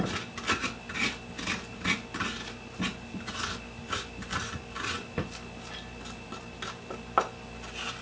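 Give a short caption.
Metal spoon scraping seeds and stringy pulp out of a halved butternut squash.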